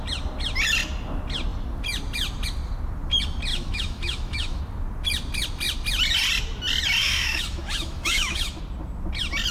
Cologne, Botanischer Garten/Flora, Deutschland - Parrot chat
A flock of free living, green parrots gets together on a tree in the botanical garden having a vivid chat. In the background construction works and traffic noise.
Cologne, Germany, 30 October